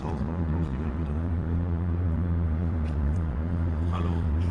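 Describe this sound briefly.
Cabin noise of a Škoda car driving at motorway speed: a steady low rumble of engine and tyres with road noise above it.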